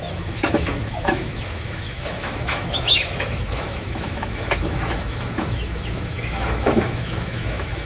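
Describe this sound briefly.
Small animals making scattered short chirps and clicks.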